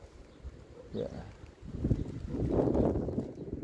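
Wind buffeting the phone's microphone: a rough, low rumble that rises about two seconds in and dies away just before the end, after a short spoken "yeah" about a second in.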